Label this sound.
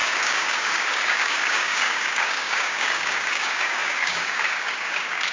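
applause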